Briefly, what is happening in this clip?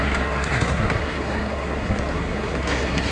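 Steady outdoor background noise with a low, even rumble and no distinct events.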